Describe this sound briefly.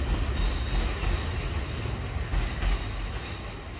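c2c Class 357 Electrostar electric multiple unit moving away.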